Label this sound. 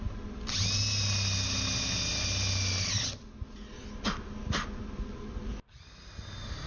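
drill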